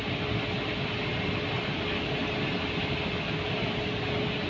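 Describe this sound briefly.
Steady industrial machinery noise with a constant mid-pitched hum, the running plant of a palm oil mill.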